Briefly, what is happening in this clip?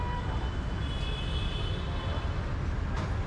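Steady low rumble of heavy highway traffic, continuous and even throughout.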